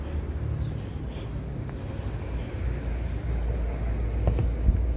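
Wind buffeting a phone's microphone outdoors: a steady low rumble.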